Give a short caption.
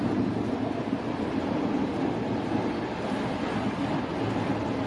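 Steady churning and splashing of river water as several people wade through it and push a half-submerged SUV.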